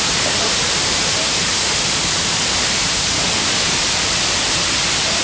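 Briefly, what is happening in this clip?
Loud, steady hissing roar from a refinery fire fed by a ruptured high-pressure crude pipe.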